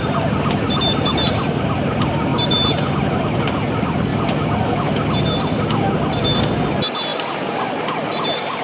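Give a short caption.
A boat engine runs steadily under a fast, warbling, siren-like tone.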